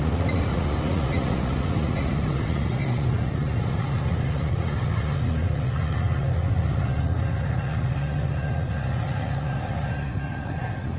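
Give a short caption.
A passing train.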